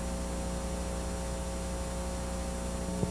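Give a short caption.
Steady electrical hum with hiss and no other sound.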